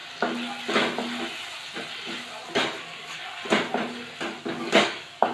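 Wooden spatula stirring vegetables in a non-stick kadai, with irregular knocks and scrapes against the pan over a soft sizzle of frying food.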